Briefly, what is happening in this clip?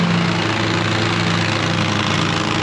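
Toro MultiForce stand-on mower with its grass bagger running, engine steady under mowing load.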